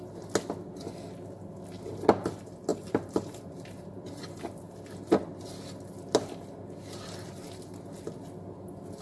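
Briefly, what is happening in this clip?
Fork stirring a thick, wet cauliflower fritter batter in a ceramic bowl, with scattered clicks as the fork knocks against the bowl, over a steady low hum.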